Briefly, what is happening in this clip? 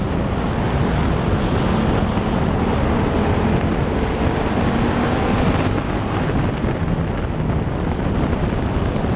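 Race car engine running hard under racing load, heard from a camera mounted on the car, its pitch slowly climbing and dropping again several times as the car accelerates and lifts around the oval. Wind rushes over the microphone throughout.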